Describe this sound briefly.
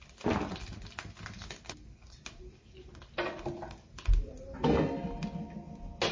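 Whole spices sizzling lightly in hot oil in a stainless steel pot.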